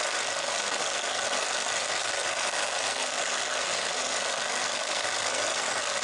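A steady, even hiss with a faint low hum underneath, unchanging in level throughout.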